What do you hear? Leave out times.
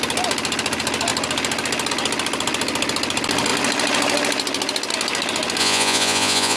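A steady, rapid mechanical rattle like a running engine.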